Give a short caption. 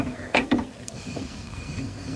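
A phone being handled at close range, with skin and fabric rubbing on the microphone.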